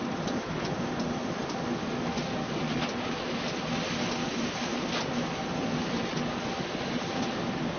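Battery charger switched to 40 amps into a dead short through a thin wire, giving a steady hum over a hiss while the wire heats red hot, with a few faint clicks.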